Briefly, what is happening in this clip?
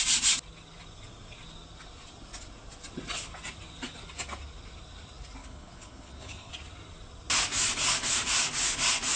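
Hand sanding a softwood board with sandpaper.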